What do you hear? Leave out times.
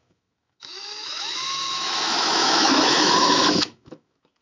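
DeWalt 20V Max cordless drill turning a 4-inch hole saw into the plastic wall of a septic distribution box to cut an inlet hole.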